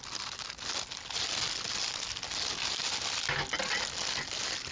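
Plastic crinkling and rustling as seasoning is shaken from a packet over raw chicken drumsticks in a metal tray, with one sharp click about three and a half seconds in.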